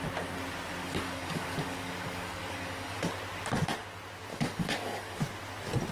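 Cardboard box knocking and bumping as a cat moves inside it and paws through its holes: a string of short, irregular knocks, the loudest about three and a half and four and a half seconds in. A steady low hum runs underneath.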